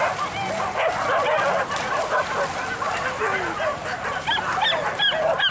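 A pack of boar-hunting dogs barking and yelping together, many voices overlapping, with a few sharp high yelps a little before the end.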